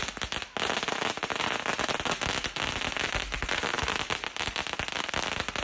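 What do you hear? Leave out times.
A string of firecrackers burning on pavement: a rapid, unbroken volley of sharp bangs.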